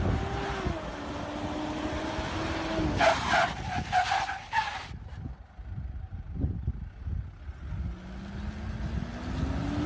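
SUV engine running under throttle, then several short bursts of tyre squeal about two and a half to four and a half seconds in as it is thrown around on pavement. After a quieter stretch with a few knocks, the engine revs up again with a rising pitch near the end.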